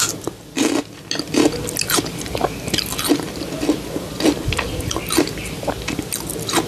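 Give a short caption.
Close-miked eating of raw kamias (bilimbi) fruit.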